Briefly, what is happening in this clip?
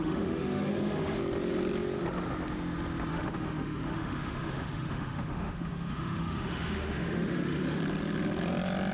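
Motorcycle engine under way, its pitch climbing and dropping again and again as the rider accelerates, shifts and backs off.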